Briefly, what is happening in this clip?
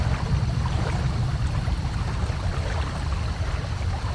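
Steady rushing, water-like noise with a low rumble from a large display aquarium's water circulation.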